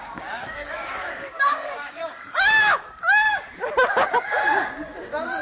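Several people shouting and screaming while running from pursuers, with two loud, high-pitched screams close together about two and a half seconds in, amid excited overlapping voices.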